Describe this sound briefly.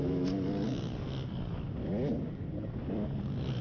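KTM 85 motocross bike's two-stroke single-cylinder engine being ridden hard, its pitch rising and falling again and again with throttle and gear changes.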